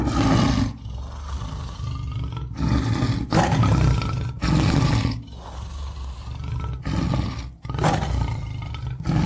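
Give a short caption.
Tiger roaring over and over: short low calls in quick succession, broken by a few brief silences.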